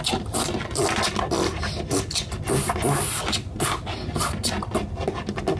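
Small plastic toy figures knocked and shuffled about on a table, a run of irregular light clicks and taps, with a few short vocal noises mixed in.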